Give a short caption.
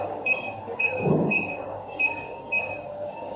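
Keypad beeps from a Balaji BBP billing machine: about ten short, high, identical beeps at uneven intervals as the scroll key is pressed over and over to step through the stored header and footer lines.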